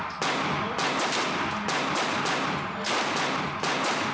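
Several 9mm pistol shots from a Springfield Echelon, fired in steady succession. Each crack rings on in the echo of an indoor range.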